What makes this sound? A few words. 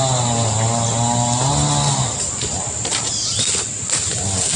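bird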